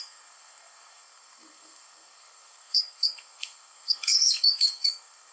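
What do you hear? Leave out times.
Marmots squealing while they play-wrestle.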